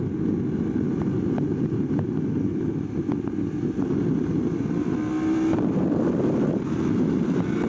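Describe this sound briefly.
Yamaha R1 sportbike at track speed, heard onboard with heavy wind rush over the microphone.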